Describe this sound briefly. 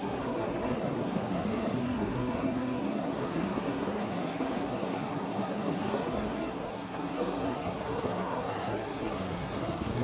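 Jet airliner engines running at taxi power across an airfield: a steady rush with faint whining tones that shift from time to time.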